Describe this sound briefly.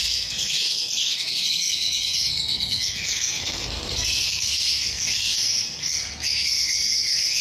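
A large flock of lovebirds chattering together: dense, continuous high-pitched chirping from many birds at once.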